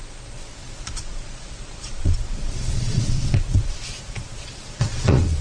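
Handling noise on the work bench: a run of dull low thumps with a couple of knocks, then one sharp knock near the end.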